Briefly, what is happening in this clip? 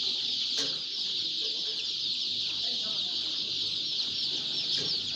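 A large flock of young chicks peeping continuously, many high-pitched chirps overlapping into one steady chorus.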